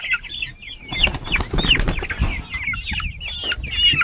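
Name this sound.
chicken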